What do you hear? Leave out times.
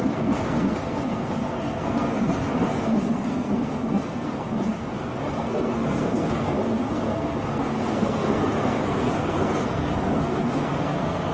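Thai railway diesel locomotive running just ahead, heard together with the train's wheels clattering over the rails.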